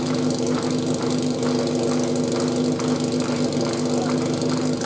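Fire-sport pump's engine running steadily at idle, with a short sharp crack about four and a half seconds in.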